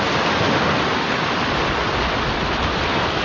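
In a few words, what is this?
ocean waves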